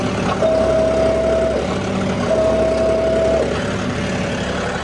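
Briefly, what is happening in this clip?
Diesel tractor engine running steadily under work.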